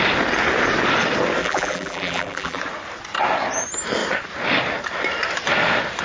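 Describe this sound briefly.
Downhill mountain bike ridden fast over a dirt trail: tyres rolling over dirt and stones, with the bike rattling and many short knocks from bumps in the ground.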